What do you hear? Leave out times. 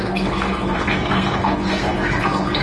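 People eating instant noodles with forks from ceramic bowls: scattered small clicks and scrapes of forks on the bowls and slurping, over a steady hum.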